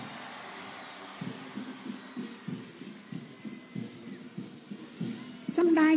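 Muffled low drumbeats, about three a second, over a steady background hum and crowd haze: a parade bass drum keeping the marching beat.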